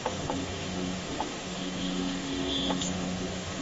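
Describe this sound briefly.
Woodpecker hammering on a tree branch while foraging for insects.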